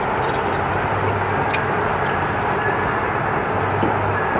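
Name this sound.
bird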